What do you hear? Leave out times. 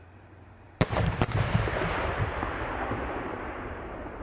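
Japanese aerial firework shells bursting in the sky.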